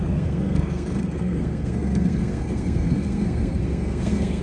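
Small Mariner outboard motor running steadily.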